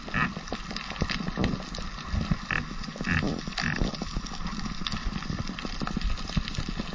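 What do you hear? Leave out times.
Underwater ambience over a coral reef: a steady hiss with scattered crackling clicks throughout, and a few short groups of higher squeaks.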